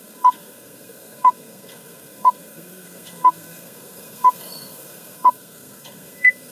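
Film countdown leader beeps: six short beeps of the same tone, one a second, then a seventh beep at a higher pitch, over a faint steady hiss.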